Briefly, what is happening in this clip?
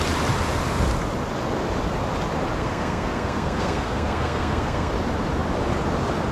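Ocean surf breaking and washing close around a wading angler, a steady loud rush of water.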